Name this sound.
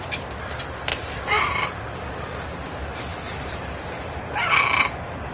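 parrot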